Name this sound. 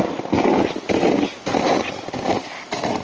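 voices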